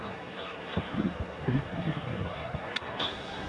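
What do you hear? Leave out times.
ASP 25 two-stroke glow (nitro) model engine on an RC plane running steadily at flying speed overhead, a constant high-pitched drone.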